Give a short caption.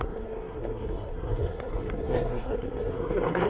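Onewheel electric board's hub motor whining steadily as it rolls slowly over a gravel trail.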